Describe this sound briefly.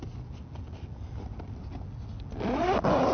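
Heavy-duty number 10 zipper on a tent's fabric door being unzipped in four pulls.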